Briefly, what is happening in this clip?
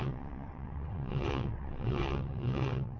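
Scraping strokes.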